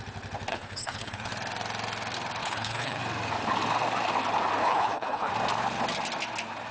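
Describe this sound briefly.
Quad ATV engine running under load as it drives a front loader bucket through snow, the engine note swelling and easing as the throttle changes.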